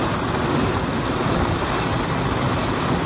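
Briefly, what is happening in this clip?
Heavy-lift crane helicopter hovering close overhead under a slung load, its rotor and engines running steadily and loud, with a steady high whine over the rotor noise.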